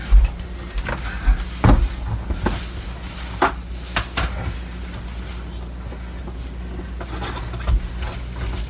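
Scattered knocks and clicks of things being handled and moved about in a kitchen, the sharpest a single click about three seconds in, growing sparser after that, over a faint steady low hum.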